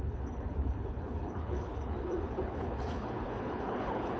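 R160 subway train approaching through the tunnel: a steady rumble that builds from about three seconds in as the train nears the platform.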